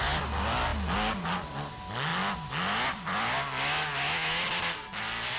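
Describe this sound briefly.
Off-road buggy's engine revving hard in quick rises and falls as it slides and spins its wheels on snow, with a loud hiss of spinning tyres and thrown snow.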